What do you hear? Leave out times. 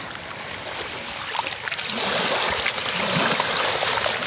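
Shallow seawater lapping and trickling over a rocky, weedy bottom right at the microphone, a steady wash broken by many small splashes.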